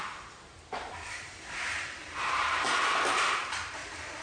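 Close rustling and rubbing of cloth and fur as a baby monkey's shirt is adjusted and it is groomed, coming in several swells with a few small clicks in the loudest one, near the end.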